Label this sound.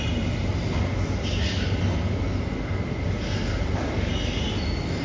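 pig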